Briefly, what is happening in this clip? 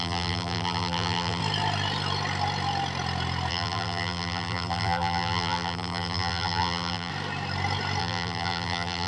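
Compact tractor's engine running steadily under load as it pulls a rotavator through a flooded paddy field, a continuous low hum with fainter rattle above it.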